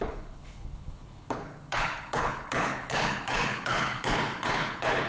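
Wooden carpenter's mallet knocking a timber rail's tenon into the mortise of a stool leg to seat the joint. A couple of single blows, then a steady run of about three blows a second from about two seconds in.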